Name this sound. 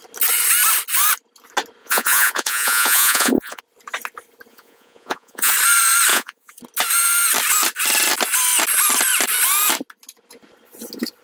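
power screwdriver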